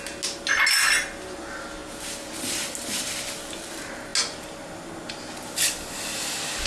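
Stainless steel perforated frying ladle clinking and scraping against a metal kadai of hot oil: a few sharp knocks, the loudest and longest about a second in, then single clinks spread through the rest.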